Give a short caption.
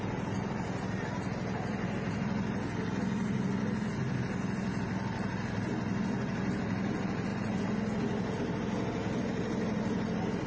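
Soybean dehulling and hull-separating machine running steadily: a loud, even machine noise with a low hum, as the split soybeans are shelled and pass through it.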